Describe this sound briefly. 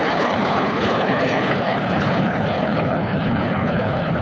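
Avro Vulcan XH558's four Olympus turbojets in a low, close flypast.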